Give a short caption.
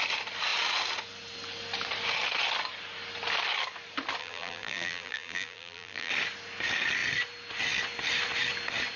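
Numatic Henry vacuum cleaner running with a steady whine.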